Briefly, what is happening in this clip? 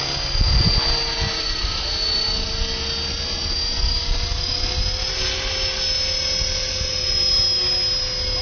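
Radio-controlled model helicopter in flight, its motor and rotors making a steady high whine whose pitch drifts slightly up and down as it manoeuvres, over a low rumble.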